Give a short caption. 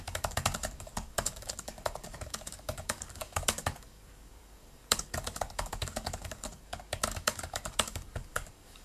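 Typing on a laptop keyboard.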